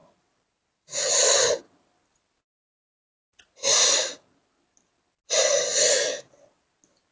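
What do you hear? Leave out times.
Close-up eating sounds.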